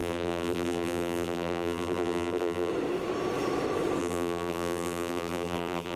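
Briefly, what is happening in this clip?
Kawasaki R211T subway train running, heard from inside the car at the open gangway.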